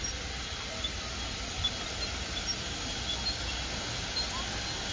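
Steam hissing steadily from Strasburg Rail Road's standing 2-6-0 steam locomotive No. 89, with a few short high chirps over it.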